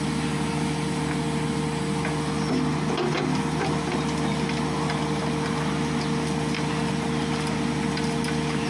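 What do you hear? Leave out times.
Komatsu PC200 excavator's diesel engine running steadily while its rotary screening bucket turns, sifting soil. Scattered light ticks throughout.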